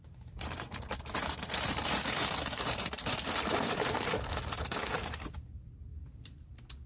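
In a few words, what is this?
plastic bag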